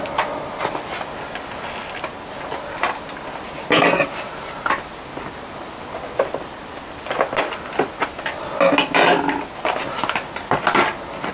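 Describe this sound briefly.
Cardboard toy box and its plastic packaging being handled on a wooden table. Scattered taps and knocks come first.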